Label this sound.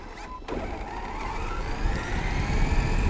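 RC car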